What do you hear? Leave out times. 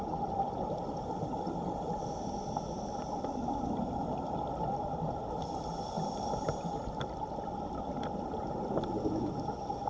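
Underwater rush of water from a strong current over the camera.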